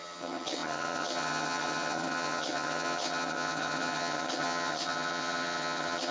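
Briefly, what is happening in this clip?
Pneumatic nail gun firing repeated sharp shots into pine drawer-bottom boards.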